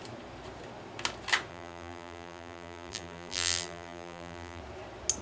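Small metal tools and engine parts being handled, with a few sharp clicks and clinks and a short rattling clatter about three and a half seconds in.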